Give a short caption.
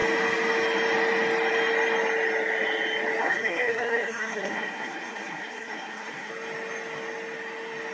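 Bissell Little Green portable carpet spot cleaner running, its suction motor giving a steady whine as the hand tool is worked over the carpet.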